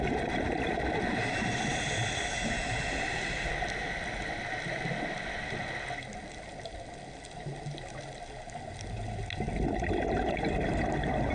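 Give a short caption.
Scuba diver's regulator breathing underwater.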